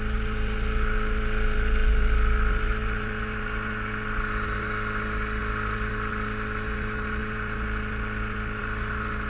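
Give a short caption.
Small boat's motor running steadily under way.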